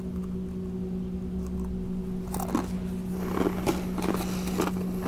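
Light crunching with clicks and taps as a cardboard chip tube is picked up and handled, starting about two and a half seconds in, over a steady low hum.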